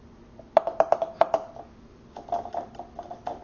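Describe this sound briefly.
Dishes and glassware clinking and clattering as they are handled on a kitchen counter, some taps leaving a short ring.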